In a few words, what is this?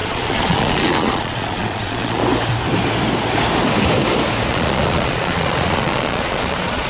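ocean waves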